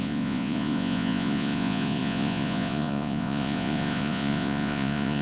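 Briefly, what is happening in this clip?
Electric-motor-driven flour mill (atta chakki) machinery running with a steady hum.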